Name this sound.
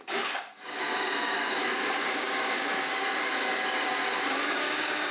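power drill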